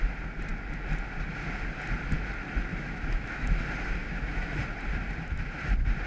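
Wind rushing over a rider's GoPro microphone as a horse gallops across grass, with dull, irregular low thumps from the horse's strides.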